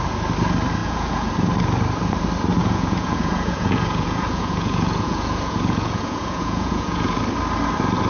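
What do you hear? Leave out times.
Domestic cat purring close up, a steady low rumble.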